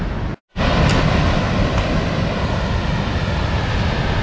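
Wind buffeting the microphone: a steady rushing noise with an uneven low rumble. The sound cuts out completely for a moment about half a second in.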